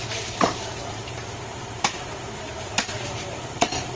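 Butcher's heavy knife chopping into a goat head on a wooden stump block: four sharp separate chops, roughly a second apart, the first one softer.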